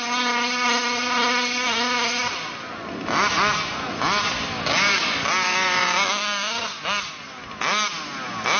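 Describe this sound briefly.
Two-stroke big-bore petrol engine of a 1/5-scale RC truck revving up and down as it is driven.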